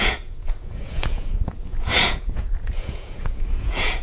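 A woman's forceful breaths through the nose during yoga side bends: three short, sharp hissing breaths about two seconds apart, the pumping breath that builds heat in a detox flow.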